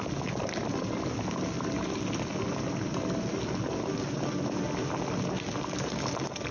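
Dried apricots boiling in sugar syrup, a steady bubbling and popping: the stage where the fruit is boiled to soften it for apricot murabba.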